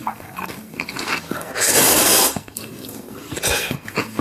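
Noodles slurped into the mouth: one loud slurp lasting well under a second about two seconds in, with quieter chewing and small clicks around it.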